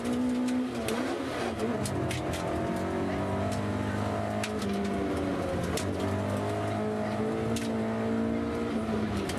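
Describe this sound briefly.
Rally car engine heard from inside the cabin at speed on a gravel stage, its pitch rising and falling repeatedly as the driver accelerates, lifts and changes gear. Sharp clicks of gravel striking the car's body are scattered throughout.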